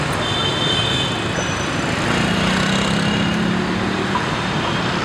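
City street traffic, with motorbikes and a minibus passing close by: a steady wash of engine and tyre noise. A low engine hum stands out from it for a couple of seconds around the middle.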